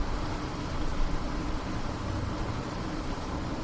Boone, NC, USA - Outside Brick Stairwell
The sound of rain from the 3rd floor doorway of Coltrane Residence Hall with residents talking in the background